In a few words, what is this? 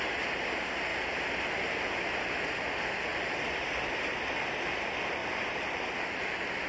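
applause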